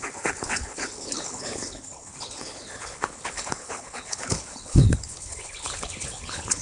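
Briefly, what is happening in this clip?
Greyhound panting.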